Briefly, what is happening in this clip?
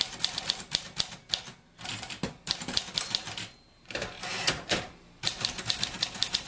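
Manual portable typewriter being typed on: quick runs of keystrokes, the typebars clacking against the platen, broken by short pauses between bursts.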